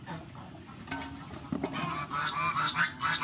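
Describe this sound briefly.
Poultry calling.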